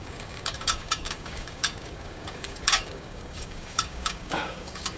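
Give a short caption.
Olive tree being pruned: irregular sharp snips and snaps of small branches being cut and broken off.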